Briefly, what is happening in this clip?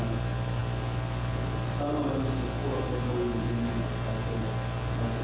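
Steady electrical mains hum in the sound system.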